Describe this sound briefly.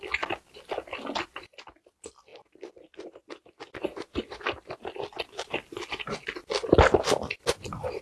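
Close-miked eating of grilled lamb: biting and chewing the meat, wet, crunchy mouth sounds coming in irregular bursts with short pauses.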